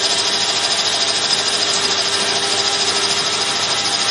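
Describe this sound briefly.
Metal lathe running at 800 RPM and taking a light 0.03 mm turning cut along an aluminium bar under power feed.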